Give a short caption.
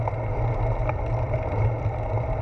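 Steady low rumble of wind and road vibration picked up by a handlebar-mounted GoPro Hero 4 on a moving bicycle, with scattered sharp clicks and rattles from bumps in the road.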